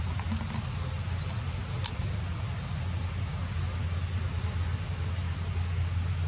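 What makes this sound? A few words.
insect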